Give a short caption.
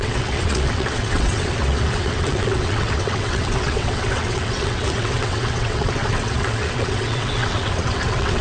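Steady low outdoor background rumble, with a few faint short taps of a black-capped chickadee pecking seed on a wooden feeder tray.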